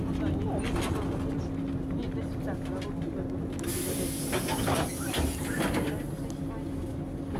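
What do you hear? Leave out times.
LAZ-695N bus's ZIL V8 petrol engine running as the bus pulls up at a stop and idles steadily.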